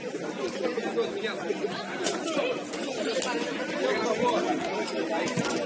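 Indistinct chatter of several voices across an open pitch, with two sharp knocks about a second apart near the middle.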